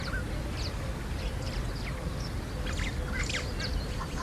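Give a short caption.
A chorus of wild birds: many short chirps and calls scattered throughout.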